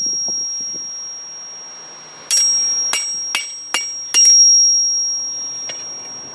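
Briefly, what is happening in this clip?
Hand hammer striking a hot steel rod on an anvil to bend a hook over the horn, the anvil ringing at a high pitch with each blow.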